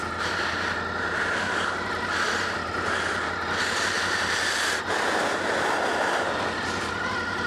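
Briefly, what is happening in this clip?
Honda VFR800's V4 engine idling steadily while the bike stands still, picked up by a helmet-mounted camera.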